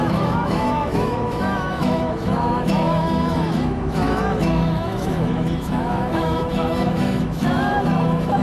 young christians singing in front of berlin main station
young people, obviously christians, sitting in front of berlin main station.
recorded nov 16th, 2008.
Berlin, Germany, 29 April 2009